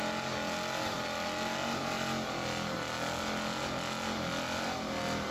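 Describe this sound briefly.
V8-engined Ford Granada doing a burnout: the engine is held at high revs while the spinning rear tyres squeal and smoke. The wavering pitch holds steady, loud.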